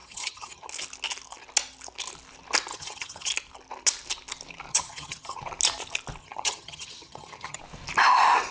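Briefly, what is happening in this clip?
Close-miked noodle eating: chopsticks clicking and ramen noodles being twirled and chewed, with many small wet clicks and ticks.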